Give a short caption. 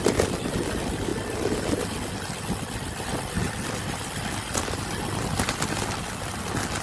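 Wind buffeting the microphone and the tyre and drivetrain noise of a road bike rolling downhill.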